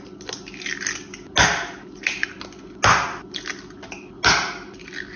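Raw eggs cracked open one after another: three sharp cracks about a second and a half apart, each with a brief wet spill, and lighter taps in between.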